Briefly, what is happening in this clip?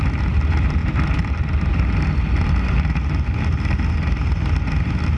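Mini Cup race car's 600cc motorcycle engine running hard at a steady high pitch at racing speed, heard from a camera on the hood, with heavy wind rumble.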